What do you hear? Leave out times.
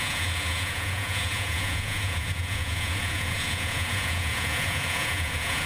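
A Mini car being driven at a steady pace along a winding road, its engine running with a steady drone mixed with wind and road noise over the bonnet-mounted camera.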